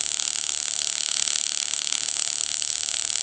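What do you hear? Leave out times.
Homemade mini spark-gap Tesla coil, powered by a mosquito swatter's 3 V to 6000 V high-voltage module, running with a steady high-pitched buzzing hiss. It starts abruptly.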